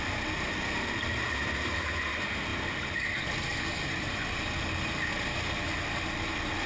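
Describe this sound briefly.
Go-kart motor heard from on board, driven hard around a track. It rises in pitch along the straights and drops back for the corners, several times over.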